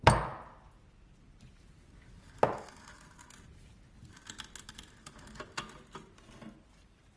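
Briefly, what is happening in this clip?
Sharp metal clanks and knocks, with bursts of small clicks, from a wrench and the rusty steel parts of an antique air pistol being worked apart.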